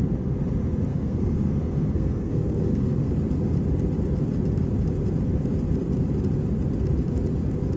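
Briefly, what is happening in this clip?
Steady low roar of an Airbus A320's engines and rushing air heard inside the passenger cabin as the jet climbs after takeoff.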